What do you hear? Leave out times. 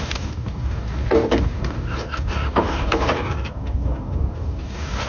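A few scattered light knocks and clunks over a low steady hum.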